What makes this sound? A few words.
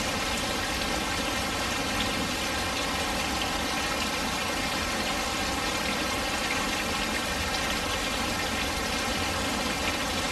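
rain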